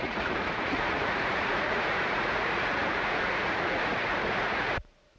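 Audience applauding, dense and steady, cut off suddenly about four and a half seconds in.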